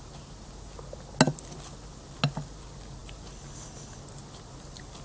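A person eating, chewing with the mouth closed, with two loud wet smacks about one and a half and two and a half seconds in.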